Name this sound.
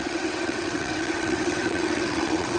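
tractor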